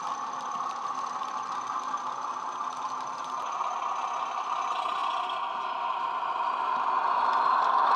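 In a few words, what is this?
model locomotive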